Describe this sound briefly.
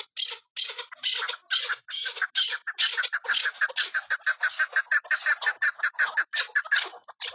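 Chukar partridge calling.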